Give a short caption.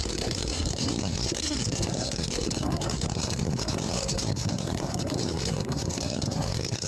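Wind rushing over the microphone of a camera riding along on a moving bicycle, a steady loud rumble and hiss.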